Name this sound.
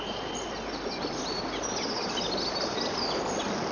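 river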